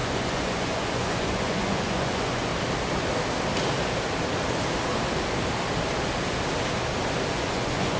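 Steady, even hiss of background room noise, without distinct strikes, footsteps or voices.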